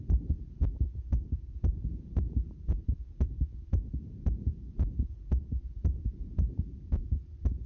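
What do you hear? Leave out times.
A heart beating.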